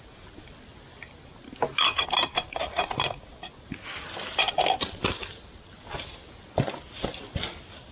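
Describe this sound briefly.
Metal spoon clinking and scraping in a small metal camping pot, with the pot's metal lid lifted off and set back on. The clinks come in four short clusters.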